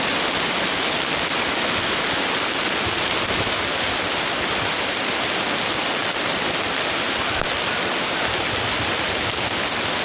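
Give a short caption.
Steady light rain falling through the woods, with a few sharp ticks of drops or twigs.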